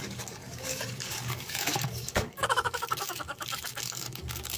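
Small plastic accessory bags and a paper box being handled, crinkling and rustling, with a sharp click about two and a half seconds in followed by a quick run of rattling clicks.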